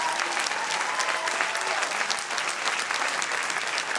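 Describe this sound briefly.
Audience applauding, a dense steady clapping that fills the hall.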